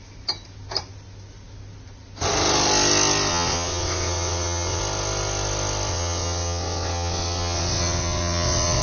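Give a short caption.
Two light clicks.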